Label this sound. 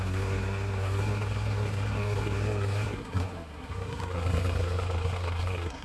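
diesel engine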